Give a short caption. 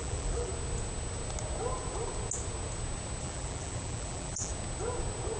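An owl hooting repeatedly in the background over a steady high whine.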